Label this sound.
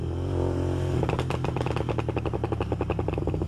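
motorcycle exhaust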